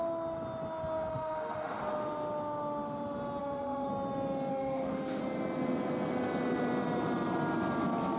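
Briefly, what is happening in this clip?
Fire engine's siren winding slowly down in pitch over the truck's diesel engine.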